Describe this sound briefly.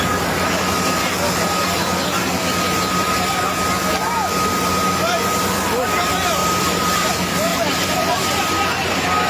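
Fire truck engine running steadily.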